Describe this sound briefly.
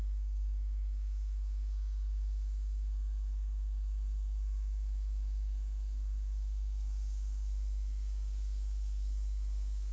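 A loud, steady low hum runs throughout.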